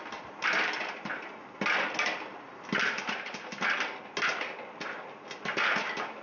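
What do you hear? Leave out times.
Popcorn kernels popping in a clear-dome tabletop popcorn maker.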